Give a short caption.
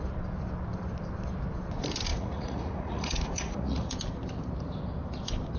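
Ratchet wrench clicking in short runs as it turns the bolts of a finned cylinder-head side cover.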